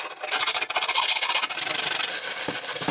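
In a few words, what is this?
sanding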